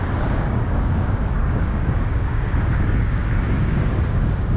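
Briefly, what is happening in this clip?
Wind buffeting the microphone over the steady road noise of a car driving along, a constant low rumble with a hiss above it.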